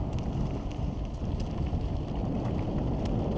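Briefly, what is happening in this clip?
Wind buffeting the microphone and mountain-bike tyres rumbling over a dirt trail at speed, with scattered rattles and clicks from the bike.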